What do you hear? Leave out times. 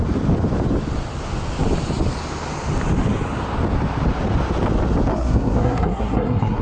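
Steady road and wind noise from a car driving on an expressway, with wind buffeting the microphone.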